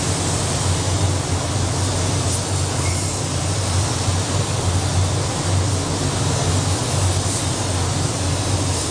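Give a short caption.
Steady rushing noise of a paint spray booth's air flow with a low hum underneath, and the hiss of a compressed-air spray gun spraying paint onto a car body.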